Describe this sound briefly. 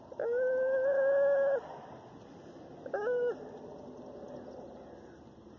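A man's strained vocal noises while bending copper pipe by hand.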